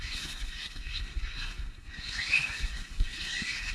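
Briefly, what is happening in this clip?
Axial Yeti XL RC truck's electric motor and drivetrain whining in repeated short bursts, pitch rising and falling with the throttle, with scattered sharp clicks over a steady low rumble.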